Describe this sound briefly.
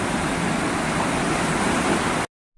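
Floodwater rushing as a steady roar of water.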